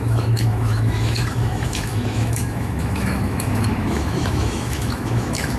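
Fingers mixing rice with moong dal on a plate: irregular wet squishes and small clicks, over a low steady hum.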